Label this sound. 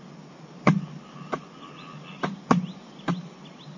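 hand tool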